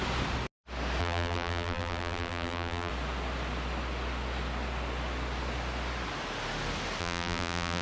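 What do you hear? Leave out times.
A car driving.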